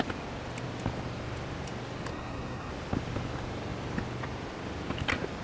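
A few sparse, quiet metallic clicks and taps as a piston ring is worked onto a piston with ring expansion pliers, and the pliers are set down on a metal-topped bench. The loudest click comes near the end.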